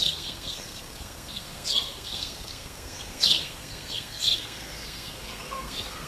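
Small birds chirping: short high calls repeated every second or so over a faint steady hiss.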